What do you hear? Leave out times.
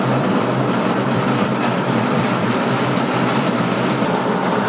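Steady mechanical hum with a low drone under a noisy background.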